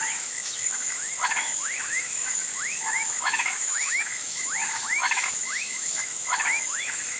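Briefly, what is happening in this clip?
A chorus of frogs and toads calling in a flooded marsh.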